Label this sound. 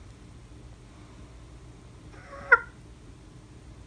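chicken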